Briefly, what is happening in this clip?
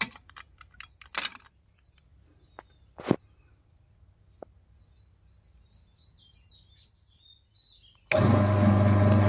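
Plastic LED bulbs clicking and clacking as they are handled on and off a ceramic plate, a scatter of sharp separate knocks.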